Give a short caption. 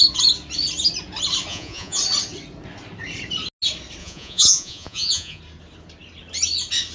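Many caged budgerigars chirping without pause.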